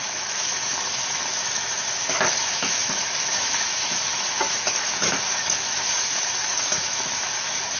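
Chopped red onion, garlic and mushrooms sizzling steadily in olive oil in a frying pan as they soften, stirred by a utensil that knocks against the pan a few times, the sharpest knock about halfway through.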